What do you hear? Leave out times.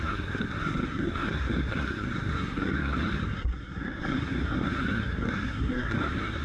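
Motocross dirt bike engine heard from the rider's helmet: running and revving.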